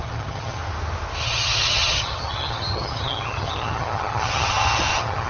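Barn owl's wheezy, hissing food-begging call, given twice about three seconds apart, each call lasting just under a second, with a faint chirping between them.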